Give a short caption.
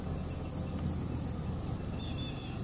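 Rainforest insects.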